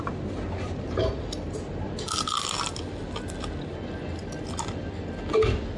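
Close-up crunching and chewing as crispy fried tofu is bitten and eaten, in a few short crackly bursts: a cluster about two and a half seconds in, then two sharp crunches near the end, the last the loudest.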